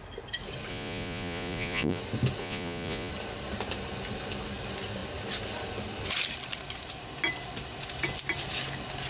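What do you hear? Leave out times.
Scattered light clinks, taps and knocks of kitchenware being handled during cooking, over a steady high-pitched, evenly pulsing chirp of insects.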